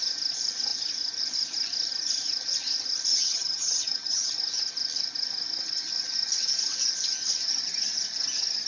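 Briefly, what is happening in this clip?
A large flock of edible-nest swiftlets twittering around a swiftlet house: a dense, high, fast-pulsing chatter that goes on without a break.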